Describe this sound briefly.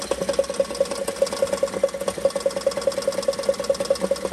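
Holden Commodore VF SV6 running, heard from under the car at the automatic transmission's bell housing: a fast, even rattling knock over a steady hum. This is the noise that the owner takes to be coming from the automatic transmission.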